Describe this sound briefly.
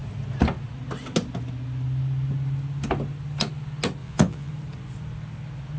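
Van doors being worked.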